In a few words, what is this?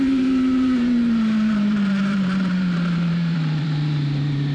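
motorcycle engine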